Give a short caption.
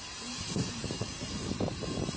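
Street ambience.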